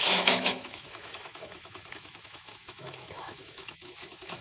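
A short loud rustling scrape, then light irregular clicking and scratching: the opened trap being handled as the pack rat is let out.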